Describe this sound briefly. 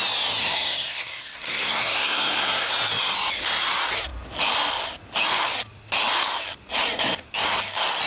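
Jujube-wood handle blank pressed against a running narrow belt sander: a steady grinding hiss with a fast ticking that shifts in pitch a couple of times.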